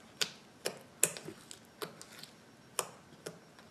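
Fingers poking and squeezing a bubbly homemade slime in a plastic tub, making a string of sharp, irregularly spaced clicks and pops as trapped air bubbles burst.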